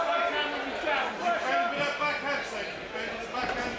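Voices calling out and talking over one another, without a break.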